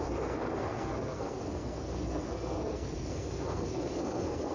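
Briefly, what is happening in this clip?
Steady rush of wind buffeting the microphone over churning water and the roar of Niagara Falls, heard from a tour boat.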